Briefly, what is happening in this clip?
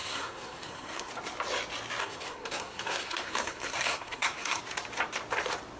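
Scissors cutting out a shape from paper.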